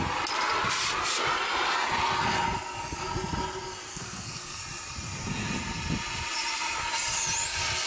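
Oxy-acetylene cutting torch flame hissing steadily, with a few clicks early on. About seven and a half seconds in it turns much louder and harsher with a whistling tone as the torch cuts a slit in the worn rear axle bearing race inside the cast iron axle housing.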